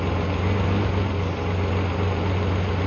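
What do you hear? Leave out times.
Rebuilt Porsche 911 3.2 Carrera air-cooled flat-six idling steadily on a test stand at about 900 rpm.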